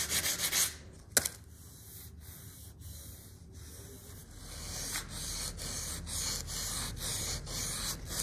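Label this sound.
sanding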